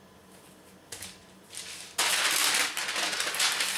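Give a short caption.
Baking parchment paper crinkling and rustling as it is handled and pressed over cookie dough.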